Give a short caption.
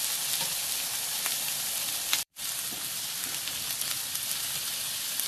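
Sliced carrots, diced potatoes and onion sizzling in oil in a frying pan.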